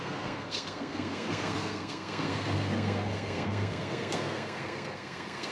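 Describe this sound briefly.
Town street noise.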